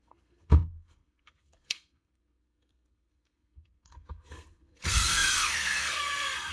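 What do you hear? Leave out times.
Clicks and taps of a cordless angle grinder's plastic housing halves being handled and pressed together.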